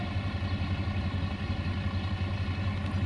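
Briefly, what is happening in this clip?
Diesel locomotive hauling a passenger train, its engine a steady low drone that grows slightly louder as the train approaches.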